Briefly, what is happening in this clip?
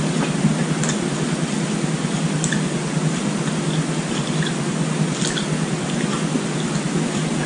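A person chewing and sucking the cottony pulp of a santol fruit: faint, scattered wet mouth clicks over a steady low hum.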